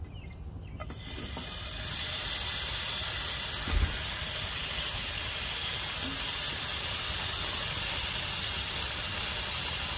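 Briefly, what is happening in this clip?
Bacon sizzling in a frying pan on a wood stove.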